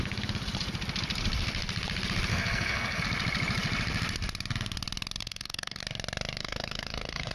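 Predator 420cc single-cylinder engine of an off-road go-kart running under throttle with a fast, even firing beat, growing louder about halfway through as the kart comes close.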